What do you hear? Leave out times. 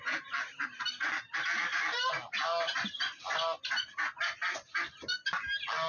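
Domestic geese honking over and over, many calls overlapping.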